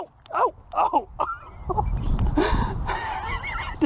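A man laughing in a few short bursts, then a stretch of rushing noise with faint voice in it.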